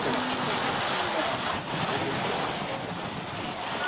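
Sea surf washing in and out among shoreline rocks: a steady rush of water.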